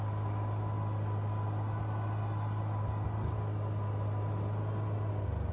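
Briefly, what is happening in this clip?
Engine of a small tracked snow vehicle running steadily under way while pulling a loaded sled.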